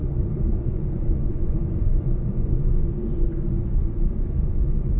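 Steady low road and tyre rumble inside the cabin of a 2021 Tesla Model Y electric car cruising on a paved mountain road, with no engine sound beneath it.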